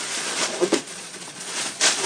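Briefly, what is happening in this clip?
Rustling and scraping of a cardboard box and its packaging being handled.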